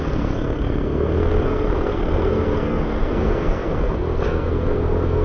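Motorcycle engine running steadily at cruising speed while riding, with wind rushing over the rider's microphone.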